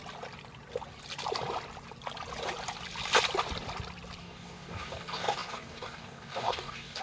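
Hands sloshing and splashing in a shallow muddy puddle while feeling through the mud for catfish by hand: irregular small splashes, with one sharper splash near the middle.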